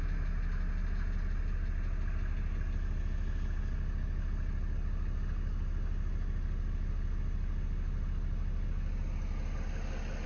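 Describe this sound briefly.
Mercedes-Benz W140 S350 TurboDiesel's 3.5-litre OM603 straight-six diesel on a morning cold start, heard from inside the cabin.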